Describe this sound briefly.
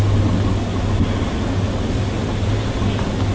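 Steady low hum under faint room noise.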